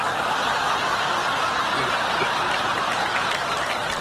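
Studio audience laughing, with some applause.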